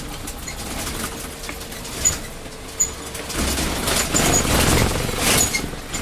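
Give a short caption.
City bus running, heard from on board: a steady engine and road rumble.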